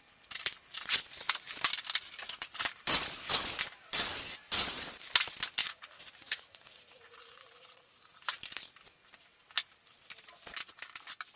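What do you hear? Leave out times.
Hand woodworking on a board at a workbench.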